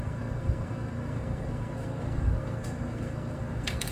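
A steady low mechanical hum runs throughout. Near the end come a few quick light clicks as the sections of the shock-corded antenna mil whip snap together.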